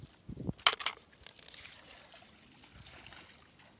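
A fish dropped into a plastic bucket among other fish: a few wet thumps and sharp knocks in the first second, the loudest about a second in, then only faint outdoor background.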